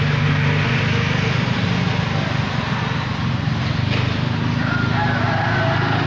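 A motor engine running with a steady low hum.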